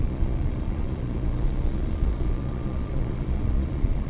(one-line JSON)
{"title": "Hauptbahnhof Bremen - platform 8 ventilation drone", "date": "2016-06-05 20:30:00", "description": "exhaust air fan drone at platform 8, Bremen main station\n(Sony PCM D50, Primo EM172)", "latitude": "53.08", "longitude": "8.82", "altitude": "7", "timezone": "Europe/Berlin"}